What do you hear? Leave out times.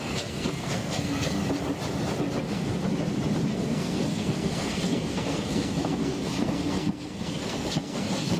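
Heritage passenger train running along the line, heard from a carriage window: a steady rolling rumble with wheels clicking over rail joints and pointwork.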